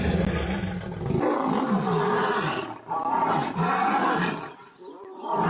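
Lions calling in three loud bouts of a second or more each, starting about a second in. Before that there is a low rumble.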